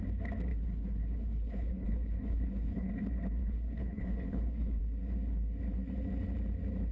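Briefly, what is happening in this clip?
Off-road vehicle driving at a steady pace: its engine running evenly under a constant, deep low-end noise, with no gear changes or revving.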